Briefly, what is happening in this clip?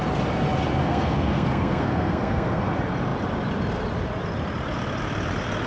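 Street traffic ambience: a motor vehicle's engine running steadily nearby, a continuous low hum over general street noise.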